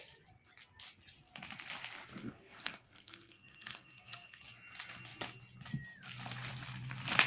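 Plastic courier mailer bag crinkling and rustling under the hands in irregular bursts, with sharper crackles near the end.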